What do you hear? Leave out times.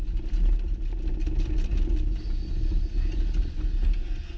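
Excavator diesel engine running under hydraulic load as the boom swings and the bucket and thumb set down a log, with scattered sharp clicks and knocks.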